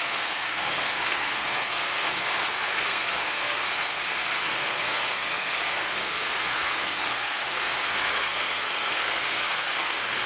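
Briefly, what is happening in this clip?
Friction stir welding machine at work on aluminium, its tool spinning in the plate while cooling nozzles blow at it: a steady, even hiss with no change in pitch or level.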